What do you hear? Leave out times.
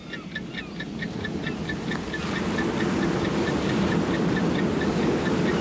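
A clock ticking rapidly and evenly.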